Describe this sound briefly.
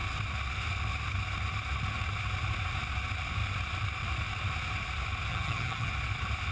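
Motorcycle cruising at a steady highway speed: a constant rush of wind over the camera microphone over the engine and tyre drone, with no change in pace.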